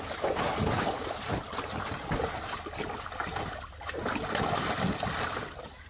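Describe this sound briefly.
Large freshly caught fish thrashing and splashing in shallow water in a tarp-lined boat hold, with water trickling and dripping off the cast net.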